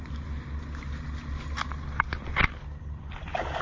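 Hooked sheepshead splashing at the surface beside the boat as it is led to the landing net, with a few sharp knocks, the loudest about two and a half seconds in, over a steady low rumble.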